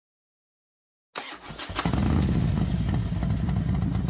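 Silence, then about a second in a motorcycle engine cuts in abruptly and runs steadily.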